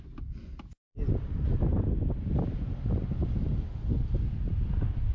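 Wind buffeting the microphone, a loud rumbling noise lasting about four and a half seconds, set between two brief cuts to silence.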